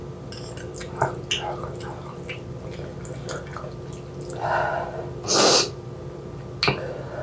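Slurping chicken noodle soup off a spoon: one loud, sharp slurp a little past halfway, with small mouth and spoon clicks before it and one more click about a second after.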